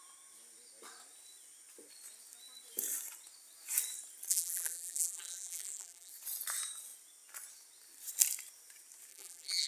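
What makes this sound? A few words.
footsteps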